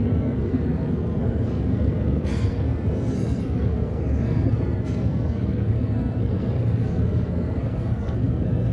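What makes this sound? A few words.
jet aircraft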